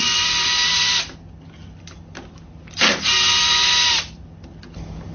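Cordless impact driver spinning out the clutch pressure-plate bolts of a 1989 Suzuki LT250R engine: two bursts of rapid hammering with a steady motor whine, about a second each, the second about three seconds in.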